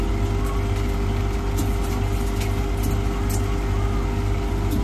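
Ice maker running with a steady low machine hum and the hiss of water streaming down its stainless-steel evaporator cylinder. A few faint ticks sound now and then.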